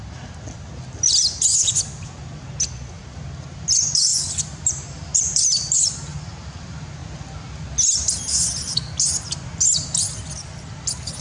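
Infant long-tailed macaque giving shrill distress squeals in four short bouts, the last and longest near the end.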